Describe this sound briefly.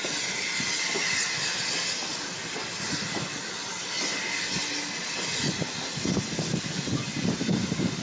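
Rumble and rattle of a steam-hauled heritage train's passenger carriage rolling over the rails into the terminus, heard from on board.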